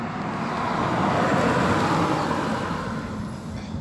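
A vehicle passing along the street, its engine and tyre noise swelling to a peak about two seconds in and then fading away.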